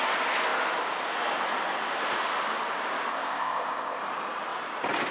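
Steady outdoor rushing noise, with one short, sharp knock a little before the end.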